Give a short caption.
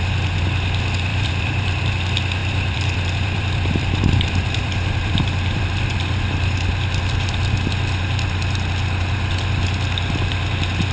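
Fire engine's diesel engine running steadily at a low drone while it pumps water into the charged hose lines.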